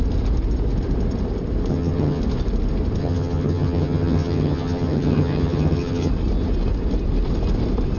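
Steady, loud low rumble of a vehicle driving on a gravel track, engine and tyres on the gravel heard from inside the cabin.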